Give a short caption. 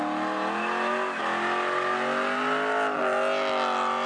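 Muscle car V8 engines at full throttle.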